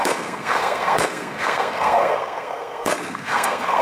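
Three pistol shots from a .380 ACP handgun, the first two about a second apart and the third about two seconds later, each trailing off in an echo.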